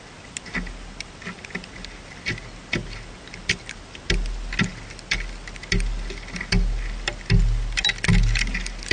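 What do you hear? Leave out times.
Hatchet chopping at the edge of a hole in pond ice.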